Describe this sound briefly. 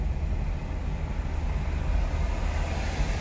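Road noise of a moving car, heard from inside the cabin: a steady low rumble.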